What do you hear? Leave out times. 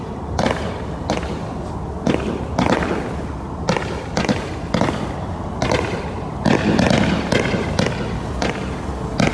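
Consumer fireworks going off.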